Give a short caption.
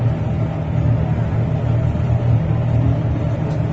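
A steady low mechanical hum with an even hiss over it.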